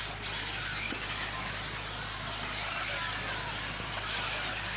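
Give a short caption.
Several 1/10-scale electric 4WD off-road RC buggies racing together, the high whine of their electric motors rising and falling in pitch, overlapping.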